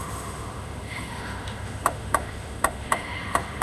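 Table tennis ball clicking off rackets and table in a rally, starting about halfway in: six sharp hits two to three a second over a quiet hall.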